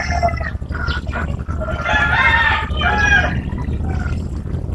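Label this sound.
rooster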